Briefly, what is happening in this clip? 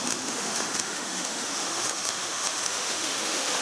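N-gauge model trains, a Kintetsu 23000 series Ise-Shima Liner and an 80000 series Hinotori, running on plastic track.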